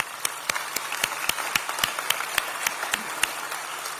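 Audience applauding, with one nearby person's claps standing out sharply above the crowd at about four a second.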